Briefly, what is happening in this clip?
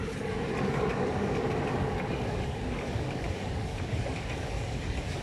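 Freight train of open-top goods wagons passing at close range.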